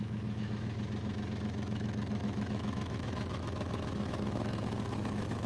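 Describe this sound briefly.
An approaching coal train, its diesel locomotives giving a steady low engine drone that slowly grows louder.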